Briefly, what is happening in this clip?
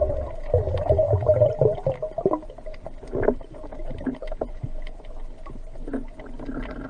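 Muffled underwater ambience picked up by a submerged camera.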